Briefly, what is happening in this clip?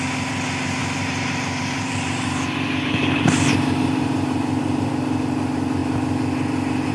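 A steady machine hum with a low drone, broken by a few sharp clicks.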